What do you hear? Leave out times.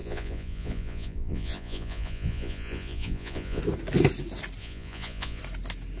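Trading cards and plastic pack wrappers being handled: cards slid and flipped through by hand, wrappers and sleeves crinkling, with many small irregular clicks and rustles.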